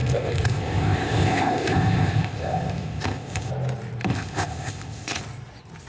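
A motor vehicle's engine runs close by, its pitch rising and then falling away over the first two or three seconds. Meanwhile a subwoofer's cardboard box is cut open and its flaps are folded back, giving a few sharp taps and clicks about once a second.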